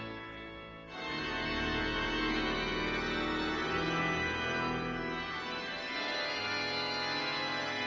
Organ concert Marienkirche - 7/7 Organ concert Marienkirche
07 Johann Sebastian Bach_ Prelude D-Dur